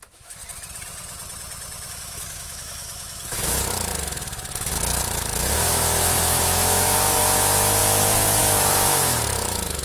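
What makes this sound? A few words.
small engine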